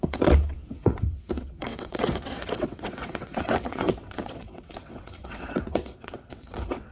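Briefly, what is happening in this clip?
Toy packaging being pulled at and torn open by hand.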